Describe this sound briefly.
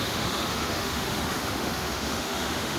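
Pond water pouring out in a steady rush through a hole blasted in a beaver dam: the dam is breached and the pond is draining.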